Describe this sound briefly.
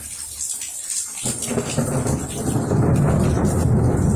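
Rain falling steadily.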